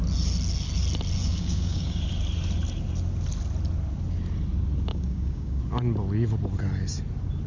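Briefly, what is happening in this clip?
Low, steady rumble of wind and water noise around a small fishing boat.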